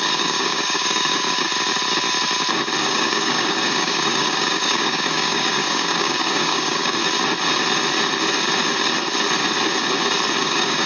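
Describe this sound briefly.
Receiver audio from a software-defined radio: a steady test tone over loud, even static hiss. The tone drops in level in steps, with a faint click at each step, and after the third step it is lost in the noise, showing how added attenuation (insertion loss) buries a received signal.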